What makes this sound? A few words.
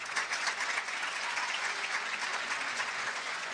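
applause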